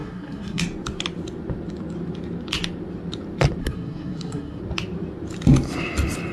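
Hard plastic clicks and knocks from a jointed action figure being handled while its swappable hands are pulled off and pushed onto the wrist pegs. A handful of separate sharp clicks, the loudest about five and a half seconds in.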